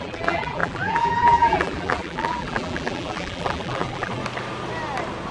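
Children's high voices calling out and cheering, the loudest a long held call about one and a half seconds in, over scattered sharp taps.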